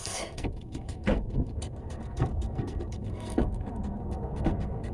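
Footsteps in slippers on a boat's wooden companionway steps, a dull thud about once a second, four in all, with faint light clicks in between.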